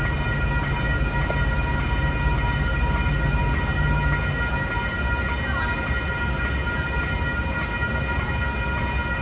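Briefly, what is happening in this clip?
Railroad grade-crossing warning bell ringing on and on, a set of steady high tones, over a low engine rumble.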